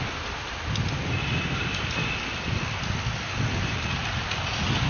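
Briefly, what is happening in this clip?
Road traffic on a city street: a steady low rumble of passing vehicles.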